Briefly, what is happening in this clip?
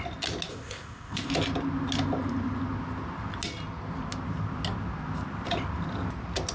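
Steel hand tools (a homemade flat bar spring tool and locking pliers) clicking and scraping against a valve spring and rocker posts on a Tecumseh OHV engine head while the spring is forced down to fit the valve keepers. There are scattered sharp metallic clicks and knocks over a low steady background.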